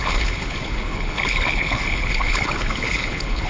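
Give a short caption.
Kayak paddle strokes in calm water.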